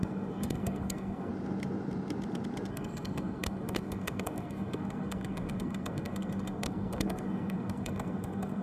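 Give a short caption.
Typing on a computer keyboard: irregular key clicks, with a few louder strokes in two clusters, over a steady low hum.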